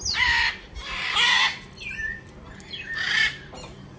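A bird squawking: three loud, harsh calls about a second apart, with a short chirp between the second and third.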